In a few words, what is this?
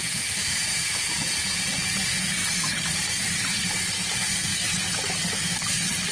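running water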